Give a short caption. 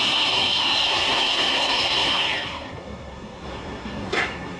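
An electric motor runs with a steady high whine.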